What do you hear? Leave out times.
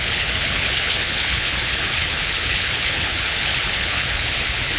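A steady, even hiss with a low rumble beneath it, unchanging throughout.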